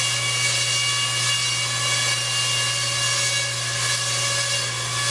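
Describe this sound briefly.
Delta 14-inch bandsaw, freshly rebuilt with a new upper wheel bearing and thrust bearings, running with a steady hum and whine while its blade cuts through blocks of wood in test cuts. The cutting noise eases off briefly a couple of times as the wood is repositioned.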